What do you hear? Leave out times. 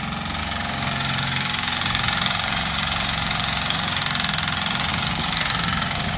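Floating mini excavator's engine running steadily while the machine digs.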